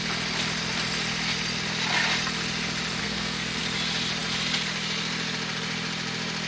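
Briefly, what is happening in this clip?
Kubota U15-3 mini excavator's three-cylinder diesel running steadily while it digs, with a few short knocks from the bucket.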